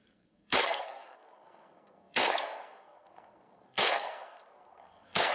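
Vepr-12 Molot semi-automatic 12-gauge shotgun fired four times, about a second and a half apart. Each shot is a sharp bang whose echo trails off over about a second.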